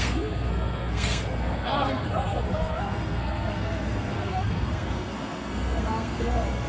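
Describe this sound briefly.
Busy racing pit background.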